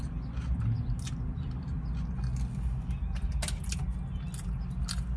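Close-up mouth sounds of a person chewing a turkey sub and biting into it near the end, with scattered sharp wet smacking clicks, over a steady low hum.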